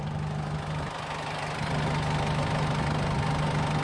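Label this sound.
diesel engine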